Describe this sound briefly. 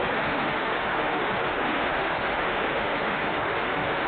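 Steady rushing of a small, shallow river running over stones, an even hiss without breaks.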